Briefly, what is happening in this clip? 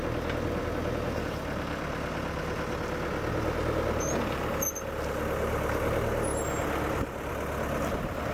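Komatsu WB140 backhoe loader's Yanmar four-cylinder turbo diesel running under load.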